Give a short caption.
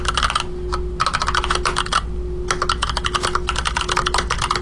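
Fast, continuous typing on a Varmilo VA87M tenkeyless mechanical keyboard with Gateron Black linear switches and stock PBT keycaps: a dense run of keystrokes with a few brief pauses.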